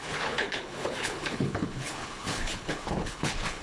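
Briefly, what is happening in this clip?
Scattered knocks and clatter of handling painting gear: a plastic paint tub lifted and moved, a brush and lid set down.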